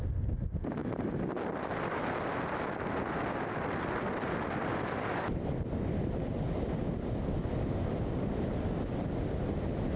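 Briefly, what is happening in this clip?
Wind buffeting and rushing over a camera mounted outside a van driving at road speed, with road noise underneath.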